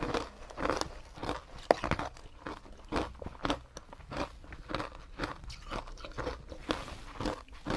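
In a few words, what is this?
ice chewing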